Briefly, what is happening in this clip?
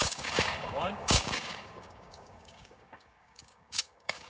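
Shotgun shots fired at clay targets, several separate reports with a short echo after each.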